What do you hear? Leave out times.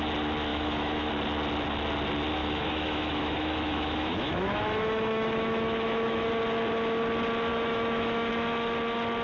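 Radio-control model airplane's small engine running at a steady note.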